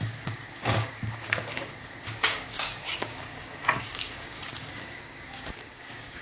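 Raw meat being squeezed and rinsed by hand in a plastic bowl of water, with irregular wet splashes and squelches, thinning out near the end.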